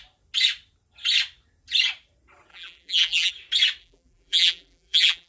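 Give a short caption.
Male budgerigars calling.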